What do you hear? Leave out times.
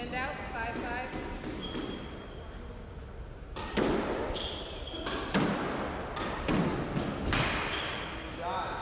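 Squash rallies.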